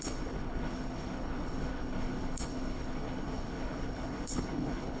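Opened MX-style clicky keyboard switch with a blue stem, worked with tweezers: the click jacket's prongs snap as the stem is pressed. It gives three sharp, high clicks, roughly two seconds apart.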